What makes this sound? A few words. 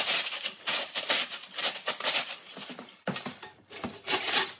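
chimney brush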